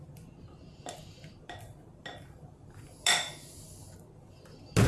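Plastic spatula scraping and tapping against a glass mixing bowl as leftover whipped cream is cleared out. There are a few light scrapes, one sharp ringing knock a bit past the middle, and a quick run of loud knocks near the end.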